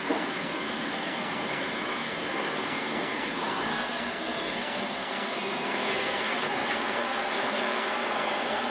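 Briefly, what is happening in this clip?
Steady hiss of compressed air from a shop air hose filling a small inner tube, with air escaping at a leak somewhere in the hose or tube.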